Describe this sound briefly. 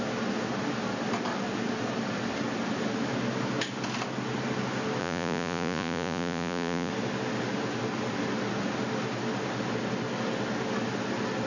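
Commercial kitchen ventilation fan running.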